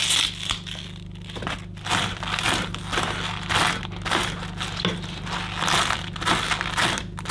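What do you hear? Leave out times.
Food being prepared on a wooden cutting board.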